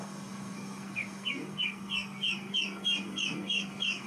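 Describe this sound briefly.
Ducklings peeping.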